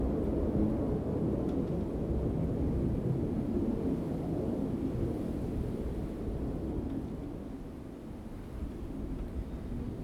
中華路四段567巷, Xiangshan Dist., Hsinchu City - near to the railroad tracks
wind, The train passes by, Next to the railroad tracks, The sound of the plane, Zoom H2n MS+XY
Xiangshan District, Hsinchu City, Taiwan, 30 August